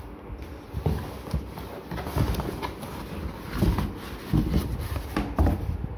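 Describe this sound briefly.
A cardboard shipping box being cut open with a utility knife and its flaps pulled apart by hand: irregular clicks, scrapes and knocks of blade and cardboard.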